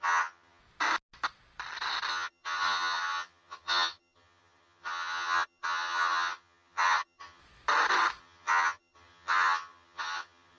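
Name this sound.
spirit box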